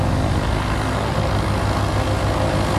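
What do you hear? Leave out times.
Propeller airplane engine drone: a steady rushing noise with a fast, low throbbing beat.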